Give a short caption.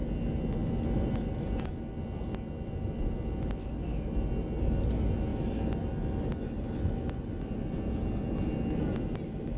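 Airbus A320's CFM56 engines at takeoff thrust heard from inside the cabin.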